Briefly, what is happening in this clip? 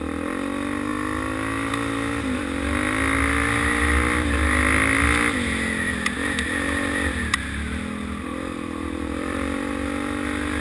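Suzuki DR-Z400's single-cylinder four-stroke engine running off-road.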